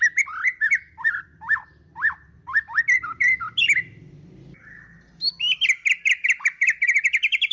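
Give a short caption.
White-rumped shama singing loud, fast phrases of rapidly repeated notes, broken by short pauses.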